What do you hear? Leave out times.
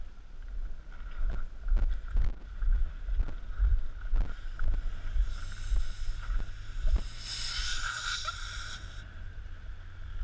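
Wind buffeting a head-mounted camera's microphone as a paintball player walks, with irregular knocks and clicks from footsteps and gear.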